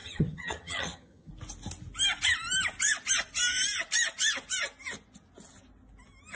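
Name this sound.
fennec fox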